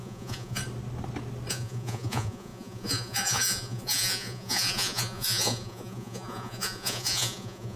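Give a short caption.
Clear plastic card stands and rigid plastic card holders being handled and set down.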